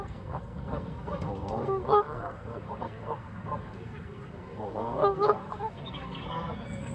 Soundscapes > Nature
A morning recording at Wolseley Nature Reserve, Staffordshire. Zoom H6 Studio, Mono. XY Mics.